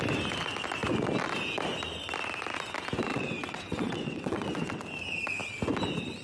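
Fireworks display: rapid crackling bangs and pops with high whistles sliding down in pitch, fading toward the end.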